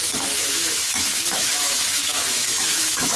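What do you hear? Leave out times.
Shallots, garlic, chilli and curly meatballs sizzling in hot oil in a wok, stirred and tossed with a spatula that clicks and scrapes against the pan over and over.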